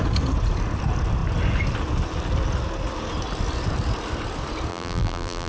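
Bicycle riding along a paved street: a low, uneven rumble of wind on the microphone over the hiss of tyres rolling on the road.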